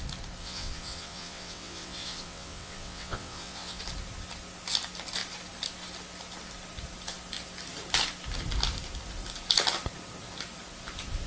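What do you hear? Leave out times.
Football trading cards being handled and flipped through by hand: faint, scattered clicks and light rustles of card stock.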